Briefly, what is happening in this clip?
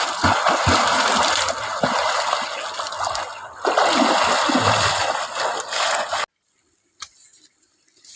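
River water splashing and sloshing close by as a person swims through it, with dull low knocks from the strokes.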